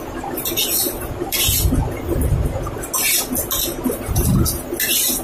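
A metal fork scraping and clinking against a ceramic plate of noodles while eating. It comes as about six short, faint scrapes, roughly a second apart.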